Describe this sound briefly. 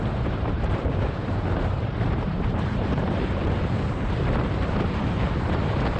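Steady wind rushing over an action camera's microphone at road-cycling speed of about 30 mph, a constant noise heaviest in the low end.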